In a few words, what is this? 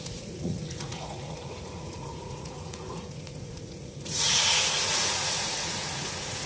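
frying food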